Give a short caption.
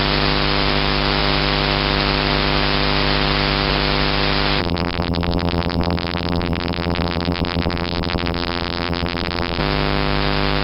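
Steady electrical hum with a layer of hiss, unchanging throughout: recording-chain noise rather than any sound of the scene.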